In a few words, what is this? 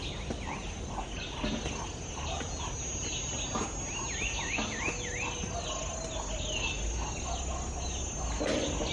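rooster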